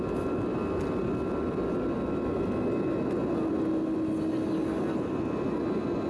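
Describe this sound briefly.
Jet airliner's underwing turbofan engines at takeoff thrust, heard from inside the cabin: a loud, steady roar with a high whine held at constant pitch through the takeoff roll and lift-off.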